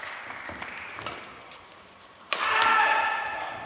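Badminton doubles rally: sharp cracks of rackets striking the shuttlecock, the loudest a hard hit about two and a half seconds in. High squeaks from players' shoes on the court follow that hit.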